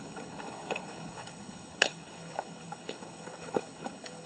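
Softball fielding practice: a few sharp knocks and clicks of the ball being hit and fielded, the loudest about one and a half seconds in, over faint outdoor hiss.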